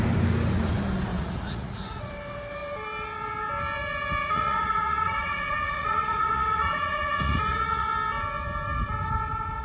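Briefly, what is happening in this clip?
German two-tone emergency sirens (Martinshorn) of fire brigade vehicles turning out, alternating steadily between two pitches.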